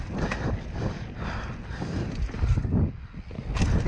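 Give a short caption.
Wind buffeting the microphone of a mountain bike riding fast down a dirt downhill trail, with the rumble of knobby tyres and irregular rattling knocks from the bike over bumps.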